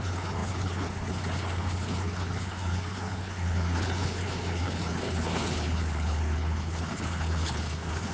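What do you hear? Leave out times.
Diesel engine of heavy earthmoving machinery running, its low drone swelling and easing as the load changes, with a few brief rattles.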